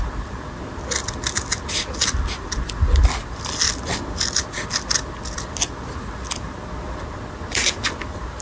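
Steel scissors cutting through felt: a faint, irregular series of short snips as a felt backing is trimmed close along an edge.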